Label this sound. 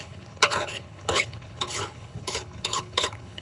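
stirring spatula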